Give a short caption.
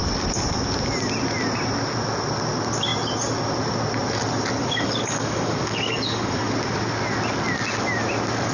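Outdoor ambience: a steady high-pitched insect drone runs throughout, with birds chirping here and there over a low steady rumble.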